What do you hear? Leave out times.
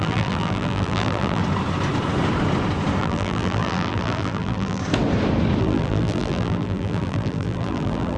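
Hitachi ZX870 high-reach demolition excavator working under load, its engine running steadily while concrete crunches and debris falls from the silo walls.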